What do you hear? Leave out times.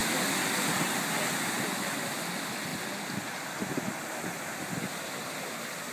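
Floodwater rushing and surging over a low wall into a flooded street.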